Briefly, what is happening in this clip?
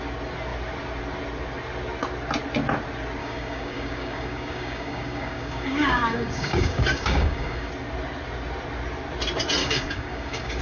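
Scattered kitchen clunks and clicks from objects being handled and set down.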